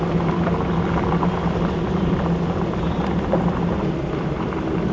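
Truck engine running steadily at low speed with a constant low drone, heard from inside the cab, while the tyres roll over a gravel road with faint scattered ticks.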